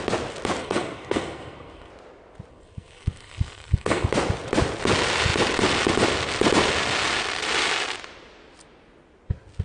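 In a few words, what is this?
fireworks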